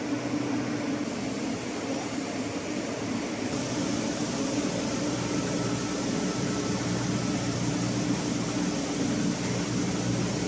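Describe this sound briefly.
Steady machinery drone from a running marine inert gas generator plant: a low hum under a rushing hiss.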